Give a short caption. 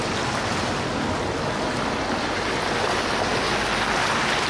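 Steady rush of water churned up in a cruising motorboat's wake.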